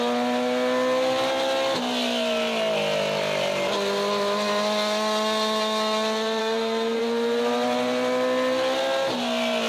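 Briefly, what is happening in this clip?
Mini super stock race car's engine heard from inside the cockpit at speed. The pitch climbs slowly down each straight.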